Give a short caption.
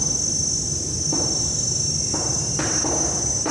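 Chalk writing on a chalkboard: irregular short scratches and taps as each character is stroked out, over a steady high-pitched background drone.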